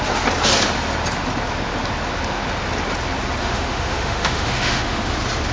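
Steady low rumble of a vehicle engine running under outdoor noise, with faint short knocks about half a second in and again about four and a half seconds in.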